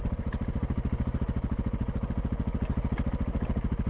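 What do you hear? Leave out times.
Off-road motorcycle engine running steadily at low speed in a low gear.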